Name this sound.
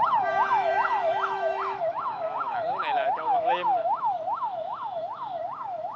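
ambulance siren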